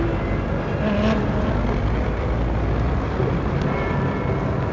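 Steady background rumble of city traffic, with a brief faint tone about a second in.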